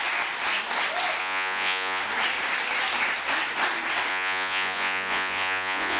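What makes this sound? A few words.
applause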